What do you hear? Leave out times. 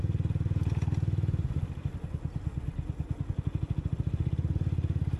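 Motorbike engine running with a fast, even low pulsing as the bike is ridden.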